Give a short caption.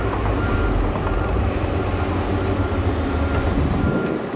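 Heavy diesel engine of a Shantui crawler bulldozer running steadily under load while pushing dirt, with a deep rumble.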